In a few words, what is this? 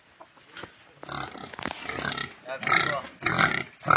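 pig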